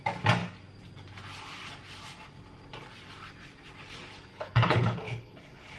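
Dishes being washed by hand: a soapy sponge scrubbing a plastic cup in quick stretches, with two louder clatters of dishware, one about half a second in and one around four and a half seconds in.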